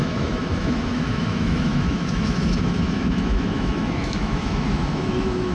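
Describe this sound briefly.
Cordless electric hair clippers running with a steady buzz while cutting short hair at the side and back of the head.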